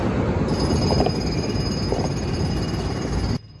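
New Holland tractor's diesel engine running close by, a loud steady rumble that stops suddenly near the end.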